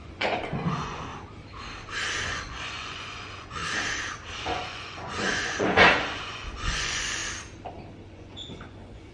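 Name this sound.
breathing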